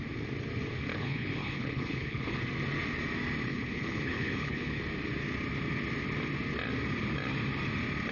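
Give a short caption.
Supermoto motorcycle engines running on the starting grid, with a few sharp blips of the throttle.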